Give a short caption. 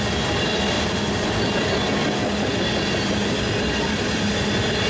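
Freight train of steel tank cars rolling past at close range: a steady rumble of wheels on rail with a high, steady whine over it and a few faint clicks.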